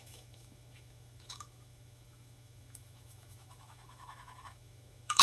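Blending solution being applied by hand to Yupo paper: faint scratching and a few small ticks, with one sharper click near the end.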